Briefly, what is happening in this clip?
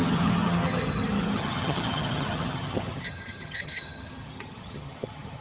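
Road traffic going by, one vehicle's engine rising and falling in pitch as it passes.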